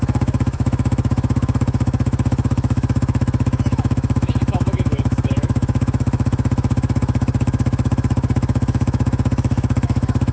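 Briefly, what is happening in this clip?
Engine of the vehicle towing the sled idling steadily, a constant even hum.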